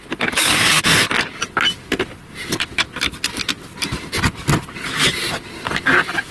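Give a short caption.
Cordless drill boring into laminated plywood.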